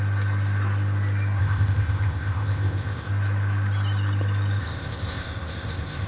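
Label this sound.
songbird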